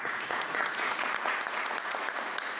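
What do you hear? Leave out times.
A few brief rustles and knocks from papers being handled.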